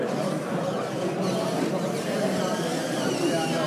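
Indistinct chatter of many voices in a crowded hall, steady throughout, with no one voice standing out.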